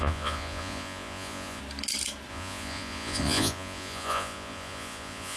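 Small objects being set down and handled on a wooden workbench: a soft knock near the start, two sharp clicks about one and a half seconds in, and a short scraping rustle about three seconds in, over a steady low hum.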